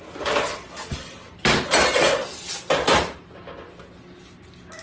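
Kitchen knife cutting a stick of butter in half on a wooden cutting board, the blade knocking against the board. A quick run of sharp clatters comes about one to three seconds in.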